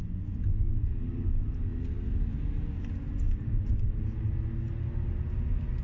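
Cabin sound of a stage 1 remapped Audi A4 2.0 TDI four-cylinder turbo diesel pulling hard under full acceleration in second gear. A deep rumble runs under an engine note that climbs as the car gathers speed.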